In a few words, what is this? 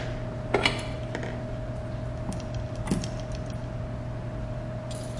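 tool handling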